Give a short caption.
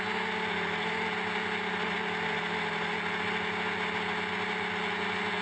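Quadcopter's brushless outrunner motors and propellers, heard from on board, droning steadily in flight as a cluster of steady tones over a rushing hiss.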